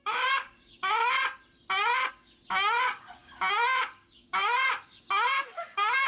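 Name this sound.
rooster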